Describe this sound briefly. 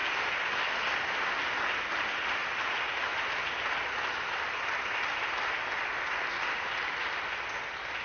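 Audience applauding steadily.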